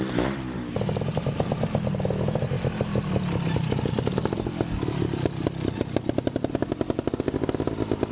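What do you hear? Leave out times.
Vintage trials motorcycle engine running at low revs and blipped repeatedly.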